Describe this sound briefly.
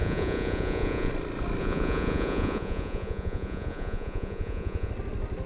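Yamaha Serow 250's air-cooled single-cylinder engine running as the bike is ridden.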